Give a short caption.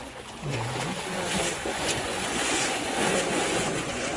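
Water splashing and churning as a brown bear wades and paddles through a shallow pond.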